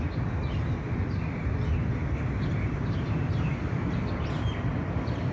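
Outdoor urban ambience: a steady low background noise, with short bird chirps scattered through it.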